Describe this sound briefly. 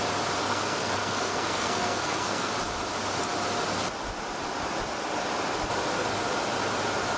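Steady rushing noise of an industrial eel-grilling conveyor line running under its exhaust hoods, with faint steady machine hum tones in it.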